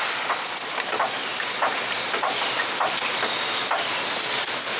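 Light, irregular clicks, about one or two a second, as a gloved hand turns the new serpentine belt tensioner's mounting bolt into its thread.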